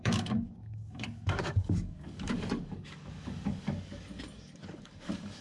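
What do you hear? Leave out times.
Irregular knocks, clacks and rubbing from hands and tools working inside a Honda Civic's door, on the window regulator's bolts to the glass.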